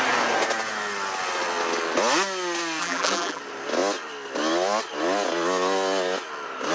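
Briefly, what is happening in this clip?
Dirt bike engine under way.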